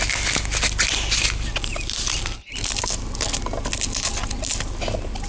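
Corn kernels cracking and snapping off an ear of white corn in a quick, irregular run of sharp crackles: a knife blade prying at the kernel rows, then thumbs pushing the kernels loose. The crackling breaks off briefly about halfway through.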